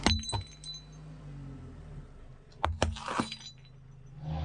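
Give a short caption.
A car crushing brittle objects under its tyre while its engine runs at a low idle: a few sharp cracks.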